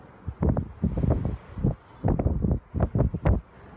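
Strong, gusty wind buffeting the microphone in irregular low gusts, starting about half a second in.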